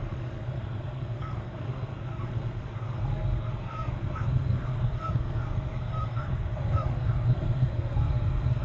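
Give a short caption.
Bald eagle trilling.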